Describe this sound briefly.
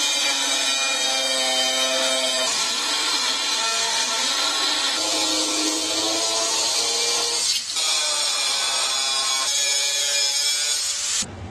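Belt grinder running with its abrasive belt grinding a 1084 high-carbon steel dagger blank to profile. There is a steady grinding hiss over a few steady motor tones.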